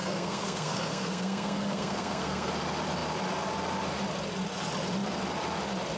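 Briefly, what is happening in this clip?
1966 Triumph Spitfire's 1147cc four-cylinder engine idling steadily, just after being started.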